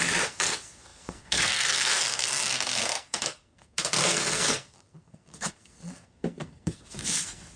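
Clear packing tape pulled off a handheld tape gun across a cardboard box: three long strips, one after another, then a few short clicks and rubs as the tape is cut and pressed down.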